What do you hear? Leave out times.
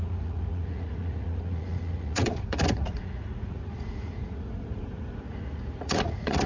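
Ignition key clicking in the lock of a Peugeot 306 HDI, with the keyring jangling, as the ignition is switched off and on.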